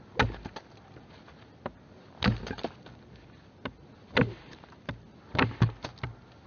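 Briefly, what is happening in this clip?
A blade chopping into wood: short, sharp strikes at an irregular pace, sometimes two or three in quick succession with brief pauses between.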